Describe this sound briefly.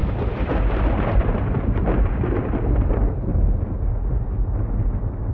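Thunder.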